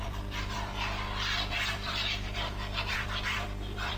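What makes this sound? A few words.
eraser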